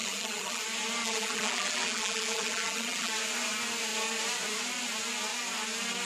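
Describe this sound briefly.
Quadcopter's four brushless motors and propellers running steadily, a continuous two-tone buzz over a wide rush of propeller wash, wavering slightly in pitch as the flight controller trims motor speeds.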